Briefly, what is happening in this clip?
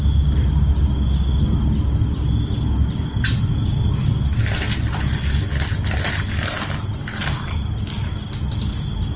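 A plastic spoon tipping salt onto a plastic plate.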